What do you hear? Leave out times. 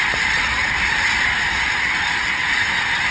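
A huge flock of snow geese calling overhead.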